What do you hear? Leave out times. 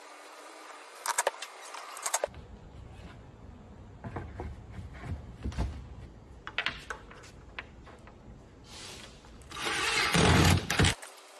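Wooden cabinet frame pieces and a particleboard panel being handled and set in place.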